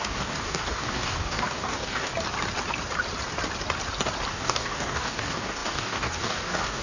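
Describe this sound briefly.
Light rain falling on grass with a trickle of water from a downspout: a steady hiss dotted with many small drop sounds.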